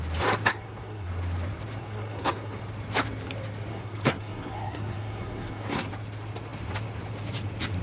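Masking tape being pulled off the roll and torn while it is laid along a windshield strip, in several short sharp rips, over a steady low hum.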